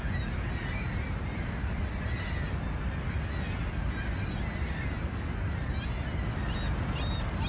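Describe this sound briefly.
Steady roar of the Niagara River's rushing rapids.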